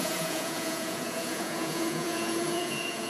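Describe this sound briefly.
An Amtrak train of stainless-steel Amfleet coaches rolling past close by.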